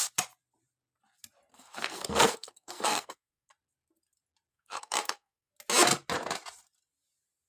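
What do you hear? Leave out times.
Hands rummaging through and handling a heap of small latex water balloons.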